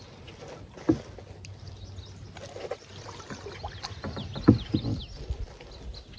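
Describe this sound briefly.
Canoe paddling on calm water: soft swishes and drips of paddle strokes, with several sharp knocks of the paddle striking the canoe's side.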